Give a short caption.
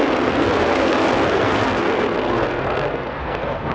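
F-22 Raptor's twin Pratt & Whitney F119 turbofan engines in afterburner as the jet makes a pass.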